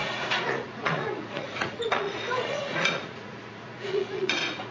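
Plates and cutlery clinking and knocking on a table in a series of irregular sharp clinks.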